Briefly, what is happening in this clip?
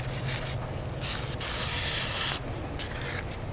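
Sewing thread being drawn by hand through gathered fabric.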